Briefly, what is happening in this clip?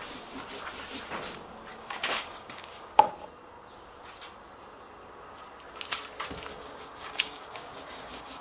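Small roller rubbing resin into fiberglass mat on a plywood transom, in quick, regular back-and-forth strokes.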